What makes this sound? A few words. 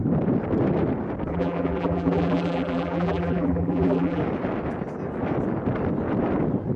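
wind noise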